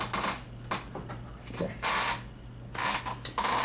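Steel woodcarving tools clinking and rattling in a few short bursts as a hand sorts through them to fetch a gouge, over a steady low hum.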